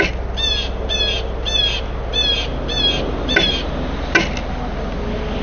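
Pileated woodpecker pecking at a suet block on a wooden platform feeder: three sharp knocks, one just after the start and two close together about three seconds in. Between them a smaller bird calls six times in quick, evenly spaced, high descending phrases.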